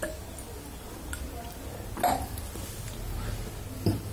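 A stainless steel tumbler is set down with a sharp clink about halfway through, among faint small clicks, with a softer knock near the end.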